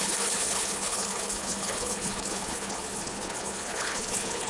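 Thick chicken tikka gravy bubbling and sputtering as it simmers in the pan, a steady fine crackle over a low, even hum.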